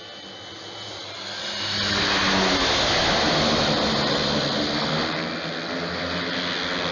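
Pilatus PC-6 Turbo Porter's turboprop engine and propeller growing louder as the plane lands and rolls past close by, loudest from about two and a half seconds in. The sound cuts off abruptly near the end, leaving a faint distant hum.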